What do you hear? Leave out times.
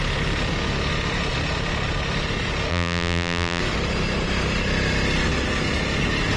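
Honda CRF300L Rally's single-cylinder four-stroke engine running steadily as the dual-sport motorcycle is ridden along a dirt trail, with no big revs.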